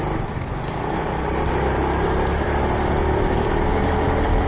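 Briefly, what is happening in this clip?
Honda scooter's small engine running on the move, with wind and road noise.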